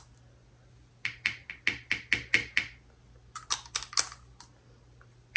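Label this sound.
clicking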